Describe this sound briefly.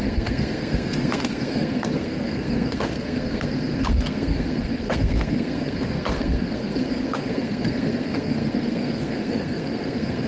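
Steady high-pitched drone of insects.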